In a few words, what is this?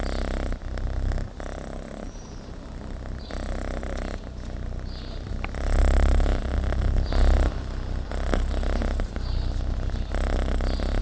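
cat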